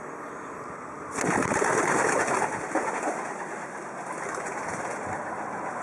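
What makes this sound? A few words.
dove wings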